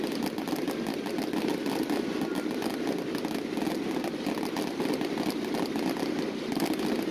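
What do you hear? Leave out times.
Aerial fireworks going off in a dense, continuous barrage of bangs and crackling, with no gaps between bursts.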